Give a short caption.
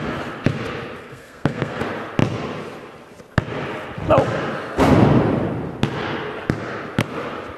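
Basketballs being dribbled on a concrete floor and shot at the hoop.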